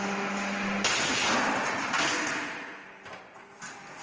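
Steel decking roll forming machine: a steady running hum stops about a second in, and a loud sudden metallic crash rings and dies away over a second or two. A second bang follows about a second later, and a sharp knock comes near the end.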